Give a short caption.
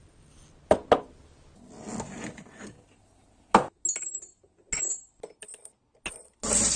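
Glass jars and small brass lighter parts clinking and clattering as they are handled, with sand pouring into a glass jar with a hiss.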